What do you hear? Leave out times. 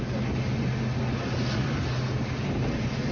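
Moving passenger train heard from on board the Mumbai–Nagercoil Express: a loud, steady running noise of the coaches on the rails, with a constant low hum beneath it.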